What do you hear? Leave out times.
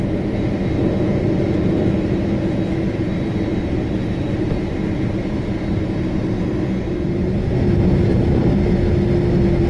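Boeing 767-300ER taxiing, heard from inside the cabin.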